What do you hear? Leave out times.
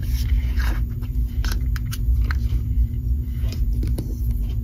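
Light handling noise of small plastic parts of an Advanced Bionics Neptune cochlear implant sound processor being picked up and turned over.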